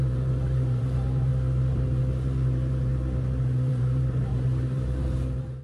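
Small fishing boat's engine running steadily under way, a loud even hum with wind and water hiss over it; the sound cuts off abruptly near the end.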